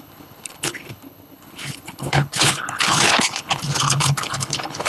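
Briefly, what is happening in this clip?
Clear polythene bag crinkling and rustling as plastic model-kit sprues are handled and drawn out of it, with small plastic clicks.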